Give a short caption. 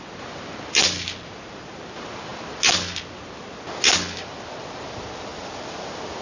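Shots from a .25-caliber Benjamin Marauder PCP air rifle, heard from beside the target at 50 yards as pellets strike the paper and backstop.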